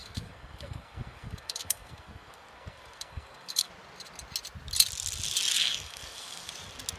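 Zipline harness gear clicking and rattling: scattered sharp metal clicks over a low, uneven rumble, with a brief hiss swelling and fading about four and a half to five and a half seconds in.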